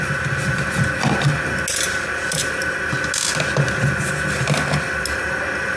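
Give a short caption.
Scattered small clicks and taps of a screwdriver turning out the screws on a laptop's fan and heatsink, with the rattle of small metal and plastic parts being handled. The clicks come irregularly.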